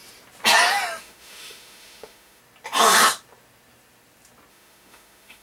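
A man coughing violently with a mouthful of dry ground cinnamon: two harsh, explosive bursts about two seconds apart. He has breathed the cinnamon into his throat.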